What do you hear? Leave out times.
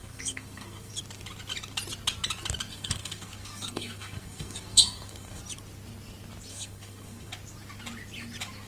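Newborn budgerigar chick cheeping while the hen feeds it.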